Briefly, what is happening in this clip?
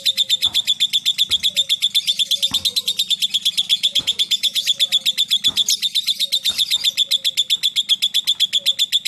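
Lovebird in its long unbroken 'ngekek': a fast, high chatter of rapid ticks that runs on without a pause.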